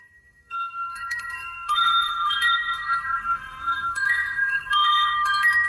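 Wind chimes ringing: a few light tones start just under a second in, then from about two seconds many overlapping strikes, each tone ringing on.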